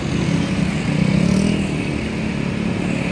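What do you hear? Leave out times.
A column of Vespa scooters riding past one after another, their small engines overlapping and rising and falling in pitch as each one goes by.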